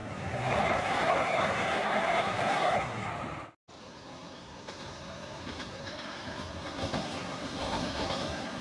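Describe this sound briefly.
Trains running past over the rails in a series of short clips.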